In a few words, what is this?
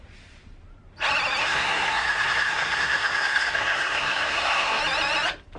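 power drill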